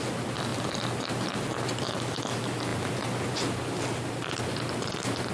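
Sphynx cats grooming and play-biting each other at close range: irregular wet licking and nibbling clicks, coming thickest about four and a half to five and a half seconds in.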